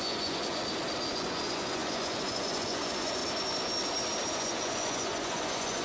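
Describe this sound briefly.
Small jet engine running on a test stand: a loud, steady rush of noise under a high whine that climbs slowly and evenly in pitch as the engine's speed rises.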